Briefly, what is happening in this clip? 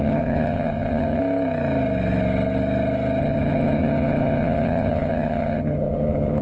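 1985 Pontiac Trans Am's V8 exhaust while driving.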